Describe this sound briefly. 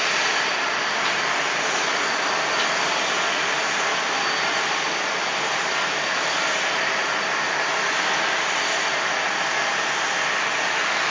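Jet airliner engines making a steady rushing noise with a faint high whine.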